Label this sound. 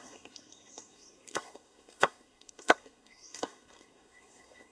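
knife chopping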